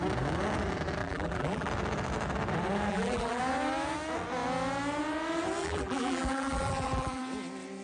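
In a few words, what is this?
race car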